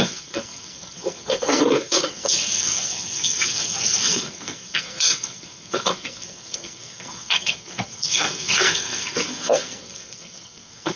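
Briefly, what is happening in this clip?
Salmon patties frying in a skillet of hot oil, with irregular clicks and knocks of metal utensils against the pan as the patties are turned.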